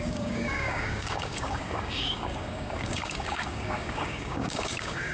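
Small splashes and sloshing of water in a shallow ditch, with scattered clicks and knocks, the loudest about four and a half seconds in.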